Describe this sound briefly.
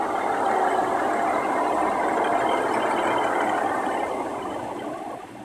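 A Class 150 Sprinter diesel multiple unit passing close by.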